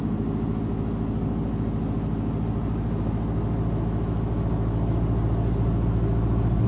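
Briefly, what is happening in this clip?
Steady engine and tyre drone heard inside a vehicle's cabin while driving at highway speed.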